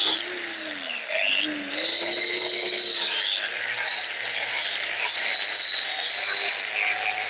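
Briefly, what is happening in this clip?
Handheld angle grinder with a sanding disc running against a steel car coil spring, stripping its old paint: a steady motor whine under a harsh grinding hiss.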